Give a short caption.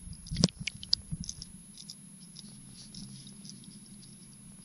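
Muffled knocks and taps on a submerged action camera's housing.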